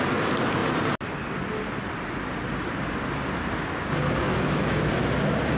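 Outdoor street ambience with steady traffic noise. A vehicle engine hum rises about four seconds in, and the sound cuts out for an instant about a second in.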